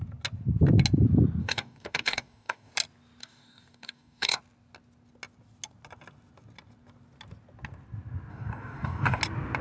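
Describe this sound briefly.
Irregular clicks, scrapes and rattles of a gloved hand and tool raking rodent droppings and chewed nesting debris off the top of a diesel engine.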